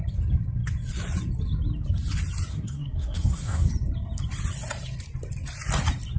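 Hoe blade scraping and slapping over a pile of wet clay mud mixed for bricks, smoothing its surface in repeated strokes about once a second, over a steady low rumble.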